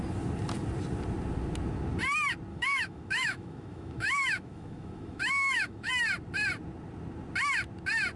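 A crow cawing: about ten short, harsh caws, mostly in runs of three, starting a couple of seconds in. Before the first caw there is a low wind-like rumble, which drops away as the cawing begins.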